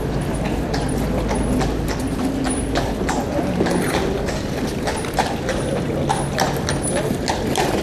Brugge, België - Horses in the city
Wijngaardplein. Bruges can be visited by horse-drawn carriage. Horses walk tourists for a plump price. The city of Bruges is totally inseparable from the sound of hooves on the cobblestones. Streets in the city center are flooded with these journeys, a real horses ballet, immediately near the Beguinage.